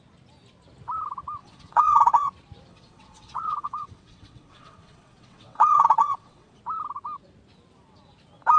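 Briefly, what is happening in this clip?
Zebra doves (perkutut) cooing.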